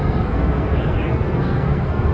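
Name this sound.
bird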